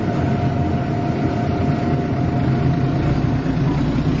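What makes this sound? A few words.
baking machine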